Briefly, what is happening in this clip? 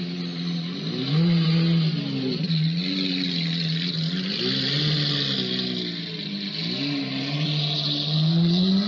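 Lamborghini engine idling and being revved again and again, its pitch climbing and dropping with each blip of the throttle.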